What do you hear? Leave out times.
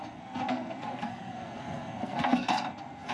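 Sheet-metal access door of a Carrier furnace knocking, clanking and scraping against the cabinet as it is worked into place, irregular sharp metal knocks throughout over a steady hum.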